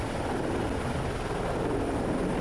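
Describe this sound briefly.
An Airbus Helicopters EC120B (H120) helicopter running steadily on the ground with its turboshaft engine and main rotor turning.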